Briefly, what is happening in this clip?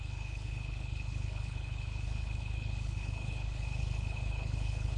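Off-road 4x4's engine running at low revs, a steady low rumble that slowly grows louder as the truck crawls forward through mud. A thin steady high-pitched whine sits over it.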